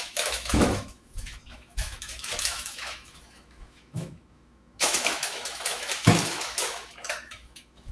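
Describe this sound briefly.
Kitchen handling noises: footsteps, clicks, knocks and rustling in short, irregular bursts.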